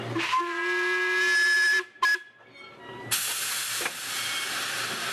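Narrow-gauge steam locomotive's whistle blown once, a single steady note for about a second and a half, then a couple of seconds later a loud, even hiss of escaping steam that keeps going.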